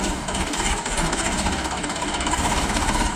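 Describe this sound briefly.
Massey Ferguson 9000 50 hp diesel tractor engine running, towing a spring-tine cultivator.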